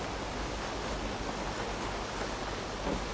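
Steady, even background hiss, with one brief soft sound about three seconds in.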